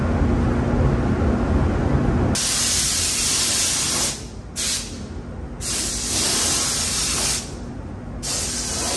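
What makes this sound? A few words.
air blow gun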